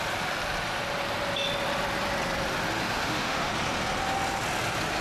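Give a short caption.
Road traffic.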